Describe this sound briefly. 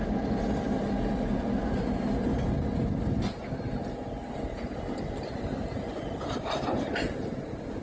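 Two CN diesel locomotives passing slowly, their engines running with a steady hum.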